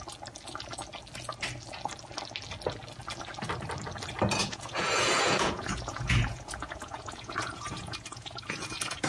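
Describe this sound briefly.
Thick jaggery-and-sesame rice pudding bubbling in a steel pan, a steady run of small pops and plops as the bubbles burst.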